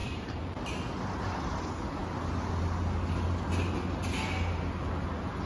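City street traffic: a steady low rumble of vehicle engines, with a few short hisses.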